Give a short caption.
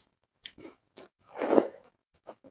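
Soft, close-up crunching and chewing of crisp fried papad eaten with rice: a string of short crackles.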